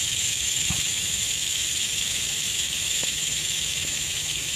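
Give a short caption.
A fidget spinner coasting flat on a concrete floor, its bearing giving a steady, high whirring hiss that slowly fades as it spins down.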